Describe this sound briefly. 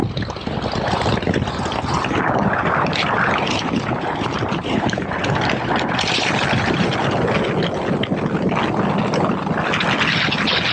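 Motorcycle riding at speed, heard as a steady rush of wind and road noise over the microphone with the KTM 1290 Super Adventure S's V-twin engine running underneath.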